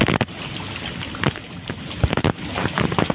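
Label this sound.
sea ice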